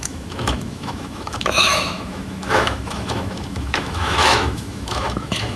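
Lego plastic parts being handled and fitted together: faint scattered clicks and a few short rubbing scrapes.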